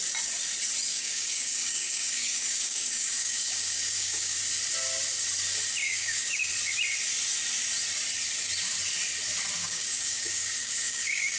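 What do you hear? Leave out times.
Carrot and bell pepper strips sizzling in hot oil in a stainless steel pan, stirred with a silicone spatula, with a few light taps of the spatula on the pan.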